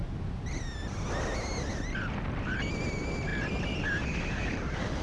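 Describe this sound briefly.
Wind buffeting the microphone in flight, a heavy steady rumble.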